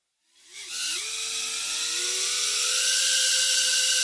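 Eachine Novice-I 75mm whoop drone's four brushless motors and propellers spinning up about half a second in to a steady high-pitched whine, the pitch creeping up slightly, then stopping abruptly. The drone does not lift off because its propeller setting is wrong.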